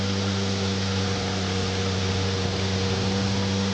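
A motor or engine running steadily at an unchanging speed, giving an even, loud hum.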